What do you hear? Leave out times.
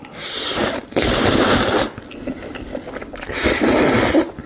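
Instant noodles being slurped close to the microphone.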